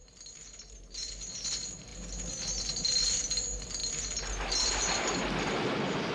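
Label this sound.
chimes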